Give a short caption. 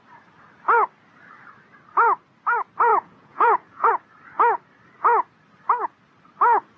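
A heron calling: a short, harsh note repeated over and over.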